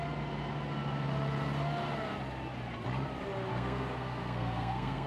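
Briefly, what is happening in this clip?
Turbo diesel engine of a Mitsubishi Fuso ten-wheel dump truck revving up and easing off several times as it tries to drive its rear wheels out of deep mud.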